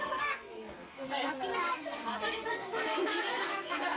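Children chattering and calling out over one another, several voices at once, with a brief lull about a second in.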